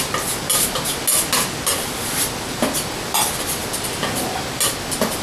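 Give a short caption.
Palette knife mixing oil paint on a palette.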